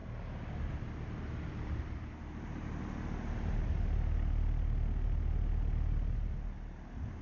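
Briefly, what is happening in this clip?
A 3-ton ICP R4A4 air-conditioner condenser running: the compressor's steady low hum under the whoosh of the condenser fan.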